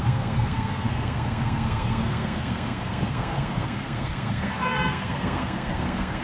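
Steady low background rumble, with one short horn toot about four and a half seconds in.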